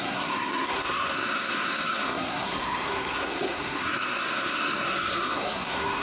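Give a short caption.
Black and Decker 4.8 V Dustbuster cordless sweeper running on carpet: a small battery motor hums steadily under a higher whine.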